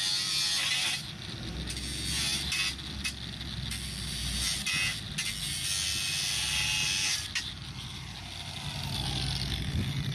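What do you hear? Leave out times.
Angle grinder cutting steel strut channel.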